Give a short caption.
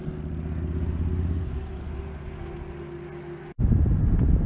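A steady low engine-like hum swells and eases.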